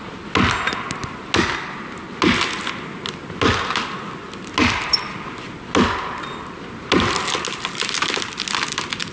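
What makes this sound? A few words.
axe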